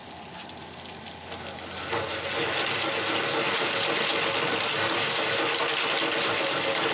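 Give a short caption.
Jiffy Pop aluminium pan being shaken back and forth across a Coleman propane camp-stove grate while the popcorn heats, a continuous rasping scrape.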